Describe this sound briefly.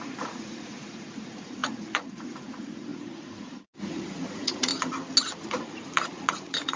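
Tempeh strips frying in hot oil in a wok, with a metal spatula clicking and scraping against the pan as they are stirred and turned.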